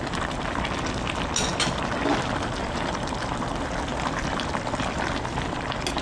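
Sinigang na tilapia (sour fish soup with vegetables) boiling in a stainless steel pan, a steady bubbling. There are a few light clinks of a utensil against the pan, mostly about one and a half seconds in.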